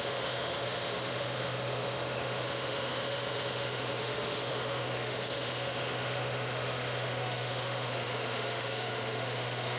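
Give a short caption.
An engine running steadily, holding the same pitch and level throughout.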